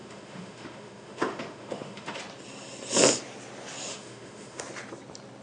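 Soft, scattered rustles and taps of handling, with a louder sniff about three seconds in.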